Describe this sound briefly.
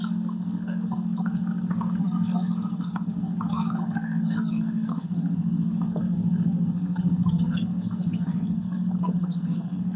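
Shallow floodwater splashing and dripping with wading footsteps, over a steady low hum.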